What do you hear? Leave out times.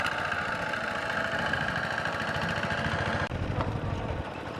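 Single-cylinder Kubota diesel engines of two-wheel walking tractors chugging steadily as they haul trailers loaded with rice sacks.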